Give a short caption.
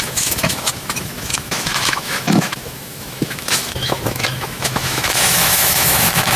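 A series of separate handwork and cookware sounds: short knocks and clicks.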